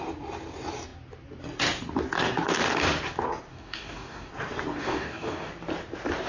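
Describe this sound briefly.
Cardboard shipping mailer being torn open and handled by hand.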